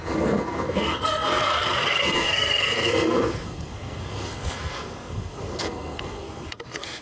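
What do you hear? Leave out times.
Drawn-out pitched animal calls in two bouts.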